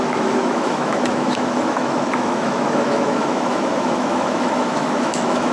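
Steady hum of building ventilation, with a few faint clicks scattered through it.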